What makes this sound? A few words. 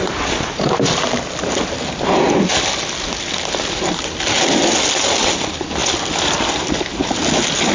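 black bear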